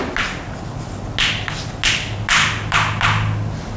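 Chalk tapping and scratching on a blackboard as a word is written out: a series of about eight sharp clicks, some trailing into short scratchy strokes.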